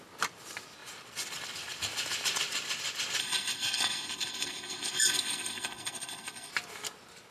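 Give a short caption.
Birdseed trickling down a paper chute into a cage's feed dish.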